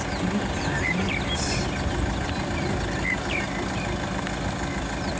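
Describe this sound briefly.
Vehicle engine idling, a low steady rumble, with short high chirps now and then.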